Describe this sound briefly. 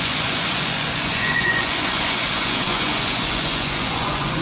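Tokyo Metro Ginza Line 01-series subway train standing at the platform with a steady low hum.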